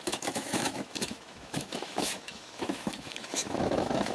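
Cardboard box being handled and turned: a string of scrapes, rubs, light taps and crackles of the cardboard under the hands.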